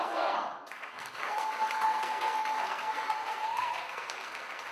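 Crowd chanting in rhythmic shouts, cut off about a second in and replaced by applause and cheering. A single long, steady, high held note rides over the applause, lifts slightly as it ends, and the clapping then fades out.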